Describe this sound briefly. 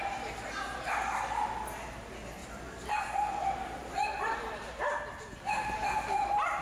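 A dog barking and yipping repeatedly in bouts.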